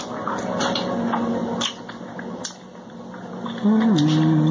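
Snow crab leg shells being broken and picked apart by hand, giving a few sharp clicks and cracks. About four seconds in, a closed-mouth hum of two notes, the second lower and held for over a second.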